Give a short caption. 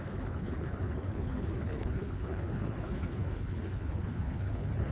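Steady road noise of a moving car heard from inside the cabin: engine and tyres rolling on wet pavement.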